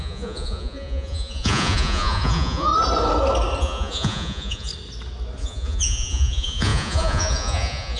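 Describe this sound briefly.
Volleyball rally in a gymnasium.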